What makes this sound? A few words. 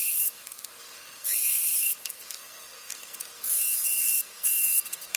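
cordless drill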